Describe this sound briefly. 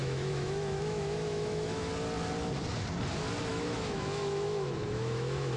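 Dirt-track modified's freshly rebuilt Maniac Racing Engines motor heard from inside the cockpit, run hard down the straights.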